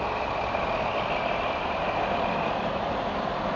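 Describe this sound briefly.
Class 115 diesel multiple unit's underfloor diesel engines idling.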